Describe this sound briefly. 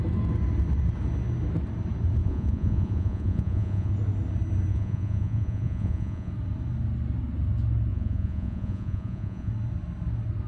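NGT6/3 tram running along the line, a heavy steady rumble of wheels on rails.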